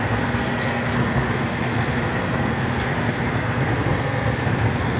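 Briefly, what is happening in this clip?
Steady roar of an airliner's jet engines and rushing air heard inside the passenger cabin during the climb after takeoff, with a faint steady whine.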